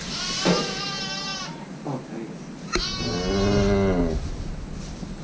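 Two livestock calls: a higher-pitched one about half a second in, and a lower, longer one at about three seconds. A sharp click comes just before the second call.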